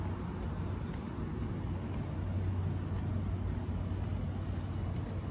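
Steady low hum over a broad background rumble: outdoor urban ambience at a car pickup area.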